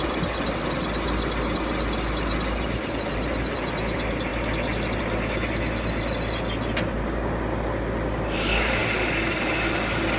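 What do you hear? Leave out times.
Rice combine harvester with an Isuzu 6BG1 six-cylinder diesel running under load, its unloading auger pouring threshed rice into a truck bed.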